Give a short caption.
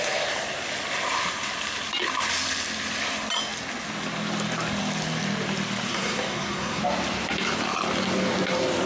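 Raw mutton pieces sizzling as they fry in oil in a clay pot, stirred with a steel ladle that scrapes and knocks against the pot several times.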